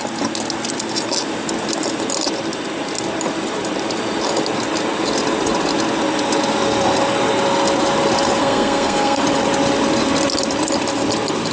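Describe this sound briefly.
Underwater sound inside a wire crab trap: crabs clicking and scraping as they climb over the bait and the cage wire, a rapid irregular rattle of ticks over a steady watery wash with a faint low hum beneath.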